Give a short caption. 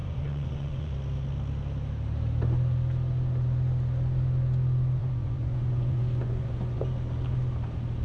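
Chevrolet Colorado ZR2 pickup's engine running at steady revs as it climbs a dirt trail.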